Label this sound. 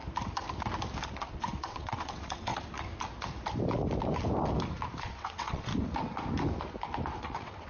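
horse hooves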